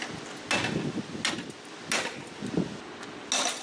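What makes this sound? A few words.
baseball bat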